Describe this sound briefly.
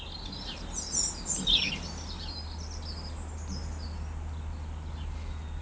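Garden songbirds chirping and singing in many short, scattered calls, over a steady low rumble.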